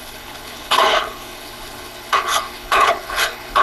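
Metal spatulas scraping and pushing sliced steak, peppers and onions across a hot Blackstone steel flat-top griddle, over a low sizzle of frying. One scrape comes about a second in, then four or five quick scrapes close together near the end.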